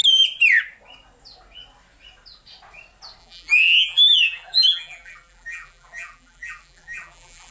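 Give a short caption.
Female oriental magpie-robin calling.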